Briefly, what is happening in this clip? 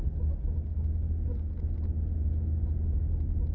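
Car driving over a rough unpaved dirt road, heard from inside the cabin: a steady low engine and tyre rumble with frequent small knocks and rattles from the bumpy surface.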